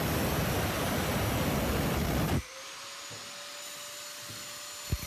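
Angle grinder cutting down through a magnetron's aluminum cooling plates with a harsh grinding noise. For about three seconds in the middle the disc comes off the metal and the grinder runs free with a steady whine. Near the end it bites in and cuts again.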